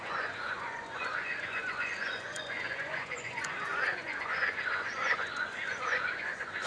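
A dense, continuous chorus of many frogs calling.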